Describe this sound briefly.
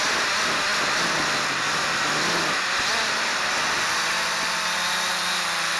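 Quanum Follow Me quadcopter's electric motors and propellers.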